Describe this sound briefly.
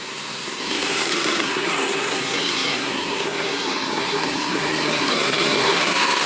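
Harbor Freight Predator 6.5 hp single-cylinder engine (a Honda GX160 clone) on an old three-wheeler, running under throttle as it is ridden.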